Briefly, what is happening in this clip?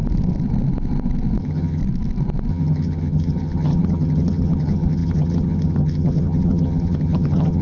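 Steady low rumble and rattle of a mountain bike rolling down a dirt singletrack, picked up through a camera mounted on the bike, with occasional sharp knocks as the wheel goes over bumps.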